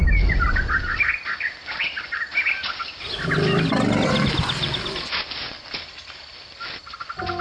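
A low rumble dies away in the first second or so while birds chirp. About four seconds in, an African elephant close by gives one short, loud, low call with a rush of breath.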